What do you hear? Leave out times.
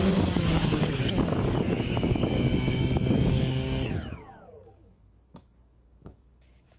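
DJI Phantom quadcopter's motors and propellers whining loudly, heard from the drone's own onboard camera.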